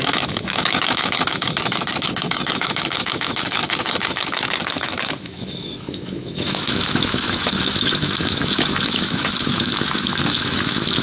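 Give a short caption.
Wood fire crackling and hissing under a frying pan as it is fanned to raise the heat.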